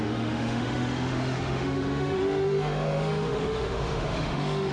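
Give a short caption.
Late model race car V8 engines at racing speed.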